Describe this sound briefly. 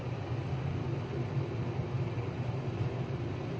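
Steady low rumble of background room noise, even throughout.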